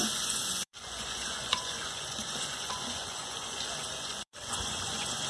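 Sliced onions sizzling in hot mustard oil in a clay handi, stirred with a wooden spatula. The steady sizzle cuts out completely for a split second twice, about half a second in and near the end.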